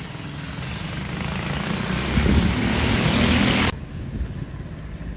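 Vehicle noise swelling to a peak and cutting off abruptly about three and a half seconds in, over a steady low engine drone that carries on underneath.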